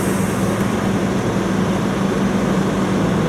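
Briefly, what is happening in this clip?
Loaded Kenworth logging trucks running past with a steady diesel engine drone.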